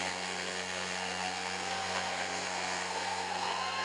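Two diesel tractors, a Sonalika and a Swaraj, running hard under load as they pull against each other in a back-to-back tug-of-war. The engines make a steady, dense noise. In the second half, whistle-like tones glide up and down above it.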